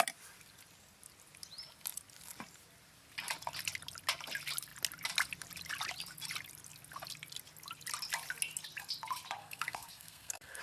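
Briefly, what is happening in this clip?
Water splashing and dripping in a stainless steel basin as a whole plucked chicken is washed and cut with a cleaver. The sound comes as irregular short splashes and clicks.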